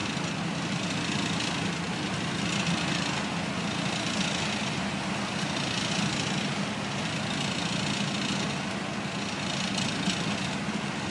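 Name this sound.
bus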